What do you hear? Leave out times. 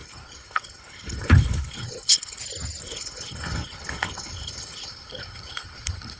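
The bolt of a youth bolt-action rifle being worked by hand: sharp metallic clicks and clacks at irregular intervals, with soft handling knocks. Insects chirr steadily in the background.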